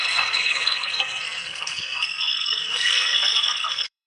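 Passenger train rolling past, a dense rushing noise with a shrill, steady, high-pitched squeal over it whose pitch drifts upward in the last second or two. It cuts off suddenly at the end.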